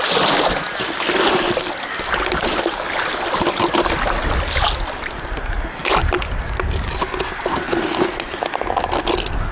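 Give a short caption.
Shallow water sloshing and splashing around wading legs, with the rattle of loose corn scooped from a plastic tub with a cut-off plastic bottle and tossed into the water as groundbait.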